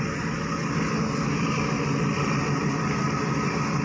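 OceanJet 5 fast ferry's diesel engines running steadily, heard close beside the hull: a constant, loud hum with several steady tones.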